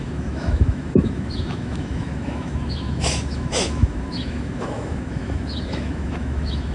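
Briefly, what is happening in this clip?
A man breathing hard between exercise sets.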